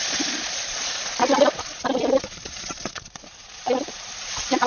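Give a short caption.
Hot oil sizzling steadily in a kadai as turmeric-coated silver carp slices fry.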